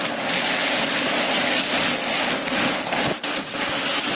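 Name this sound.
sailcloth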